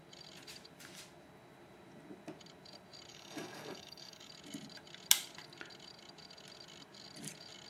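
Small hand tools being handled on a wooden workbench: forceps clamped on a tiny connector pin and a solder spool picked up. Faint taps and rubbing, with one sharp click about five seconds in.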